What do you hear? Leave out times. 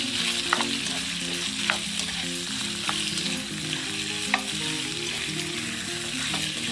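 Pork belly cubes sizzling steadily as they pan-fry in hot oil in a wok.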